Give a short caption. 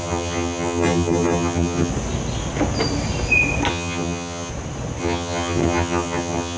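Scattered light clicks and knocks as a fuel sending unit is worked back into a pickup's fuel tank by hand, over a steady high insect drone.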